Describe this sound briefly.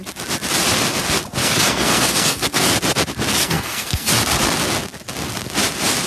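Rustling, rubbing and bumping handling noise close to a phone's microphone: irregular scrapes and knocks as the device is moved about.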